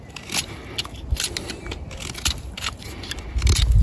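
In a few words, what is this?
pruning shears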